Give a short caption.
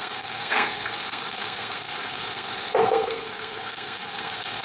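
Oil and butter sizzling and crackling steadily around a stuffed chicken thigh roll searing in a frying pan. A few short knocks are heard.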